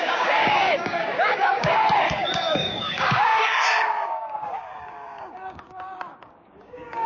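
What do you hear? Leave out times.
Spectators shouting and cheering, urging on a wrestler who is holding his opponent in a pin.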